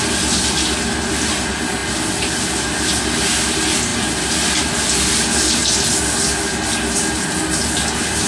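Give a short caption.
Water running steadily from a hand-held shower hose in a tiled bathroom as a dog is hosed down.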